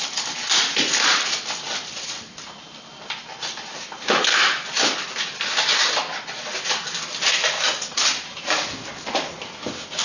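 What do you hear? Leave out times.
Wrappers of 2010 Topps Prime football card packs crinkling and tearing as the packs are opened by hand: irregular rustles and crackles, with a few louder tears.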